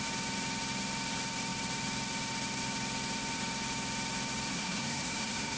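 Cirrus SR22's six-cylinder Continental engine and propeller running steadily at climb power, heard inside the cabin as an even drone and hiss with a few steady high tones.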